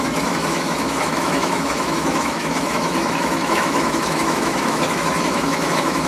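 Nitinol memory-wire spring heat engine running at a steady, even speed on the difference between iced and hot water: its pulleys turning with a continuous whirr as the spring churns through the water.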